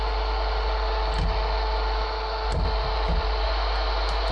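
Steady static hiss with a low hum from an Icom handheld receiver tuned to 10.240 MHz, with a few soft handling knocks. No carrier comes through: the sign that the Kenwood TR-751's 10.24 MHz crystal oscillator is not running.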